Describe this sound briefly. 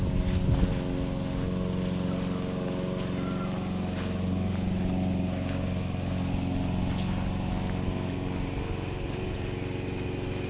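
A steady machine hum at an unchanging pitch.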